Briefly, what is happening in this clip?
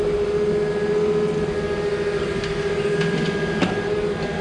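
Compact diesel earthmoving machine running steadily, with a strong steady whine over the engine rumble and a few faint knocks.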